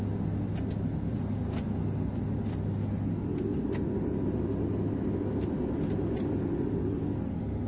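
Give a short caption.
Turboprop airliner's engines and propellers droning steadily, heard from inside the passenger cabin during the descent to land, with a steady hum tone running through the noise.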